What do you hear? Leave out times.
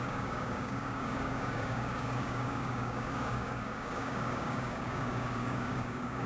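Motorboat engine running steadily underway, a continuous low, even hum with hiss of water and wind over it.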